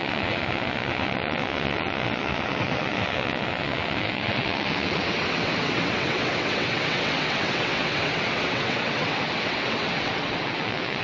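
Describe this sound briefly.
Shallow, rocky mountain stream rushing over boulders and stones.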